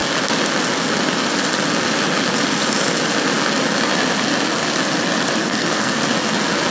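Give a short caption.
Steady hiss of a Bunsen burner flame heating an evaporating basin of salt water that is boiling down nearly dry, with sizzling and a few faint ticks as the salt begins to spit.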